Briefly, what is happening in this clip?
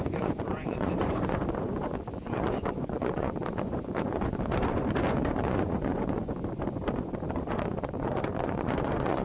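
Loud wind noise buffeting a phone microphone, uneven and gusting.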